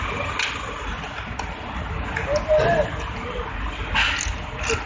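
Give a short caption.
Workshop sounds around a car's engine bay.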